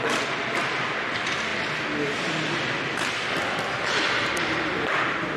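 Ice hockey game sound: several sharp clacks and short scrapes, typical of sticks, puck and skates on the ice, over a steady rink din with faint voices.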